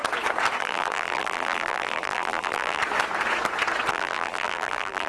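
Audience applauding: dense clapping from a large crowd that eases off near the end.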